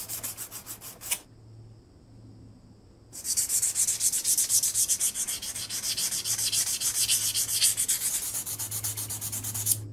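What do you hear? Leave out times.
P500 abrasive sponge rubbed by hand over a metal lighter case.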